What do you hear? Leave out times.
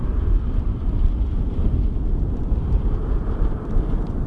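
Jet airliner landing: a heavy, steady low rumble.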